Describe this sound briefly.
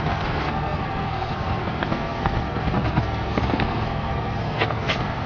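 A steady machine hum runs throughout, with sharp crinkles from a plastic bag of cashews being handled close by.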